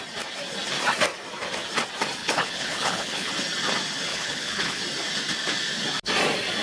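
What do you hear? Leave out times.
Dry fallen leaves rustling and crackling as they are scooped up by hand and stuffed into a sack.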